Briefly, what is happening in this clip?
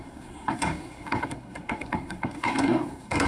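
A cloth rag scrubbing an etched copper plate with mineral spirits to wipe off the hard ground.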